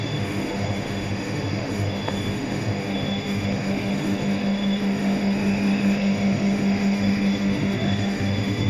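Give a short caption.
Freezer compressor running with a steady electric hum, with a couple of faint clicks.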